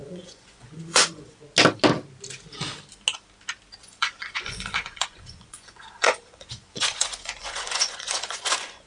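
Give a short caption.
Several sharp clicks and knocks as a plastic remote control is handled.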